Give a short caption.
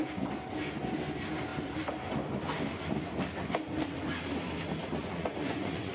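Level-crossing warning bell ringing in a steady repeating pulse.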